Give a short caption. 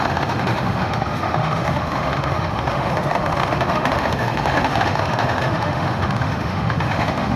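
Small plastic toy dump truck pulled along on a string, its plastic wheels rattling and clattering steadily over concrete paving stones.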